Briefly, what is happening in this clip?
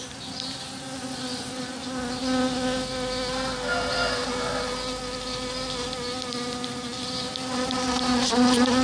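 Honeybees buzzing close up while foraging in a flower: a hum that swells as bees fly near and fades as they move off, several times over. A few sharp clicks are scattered through it.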